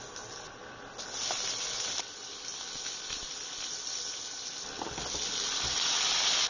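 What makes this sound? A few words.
frying food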